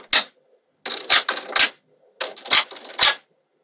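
Small magnetic balls snapping onto a grid of magnetic balls with sharp clicks and short rattles: a single click, then two quick clusters of clicks about a second apart.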